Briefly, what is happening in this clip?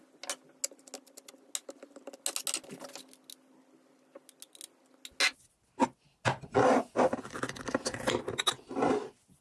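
Table knife and fork working food on a plate and a wooden board: scattered taps, clicks and scrapes as avocado is spread on toast and sun-dried tomatoes are forked out of a glass jar.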